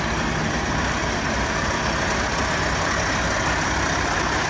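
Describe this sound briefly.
Diesel engine of a Peterbilt 579 day cab, a PACCAR MX-13, idling steadily.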